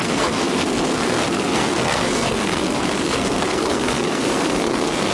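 Steady rush of wind and road noise from a KTM 890 Adventure motorcycle under way, with an even level throughout.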